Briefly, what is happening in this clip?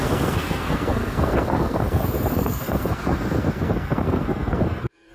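Perodua Myvi hatchbacks with swapped-in Toyota 3SZ engines driving at speed: engine and exhaust noise mixed with road and wind noise.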